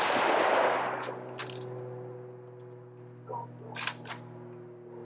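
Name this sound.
rifle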